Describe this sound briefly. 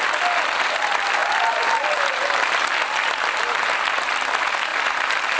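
Concert audience applauding steadily, with a few cheers and shouts rising out of the clapping now and then.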